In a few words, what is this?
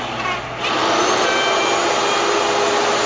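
router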